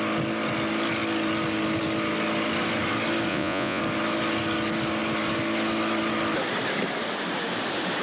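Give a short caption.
Motorboat engine running at a steady drone, heard from aboard with wind and water rushing past.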